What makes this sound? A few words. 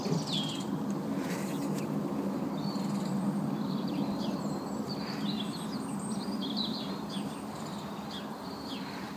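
garage door opener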